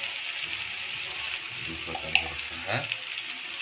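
Sliced onions and green chillies sizzling in hot oil in a kadai, a steady hiss, with a sharp click a little past halfway.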